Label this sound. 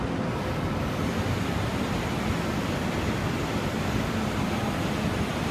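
ambient noise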